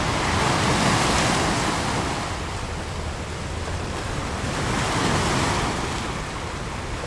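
Underwater ambience recorded through a dive camera housing: a steady hiss and low rumble that swells twice, about four seconds apart.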